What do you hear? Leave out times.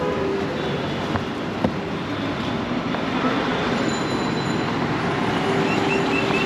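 Steady din of city street traffic, engines of buses and auto-rickshaws running close by, with a few brief horn notes.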